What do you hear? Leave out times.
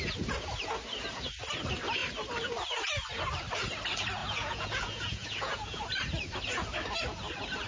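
A flock of free-range chickens clucking and calling as they feed.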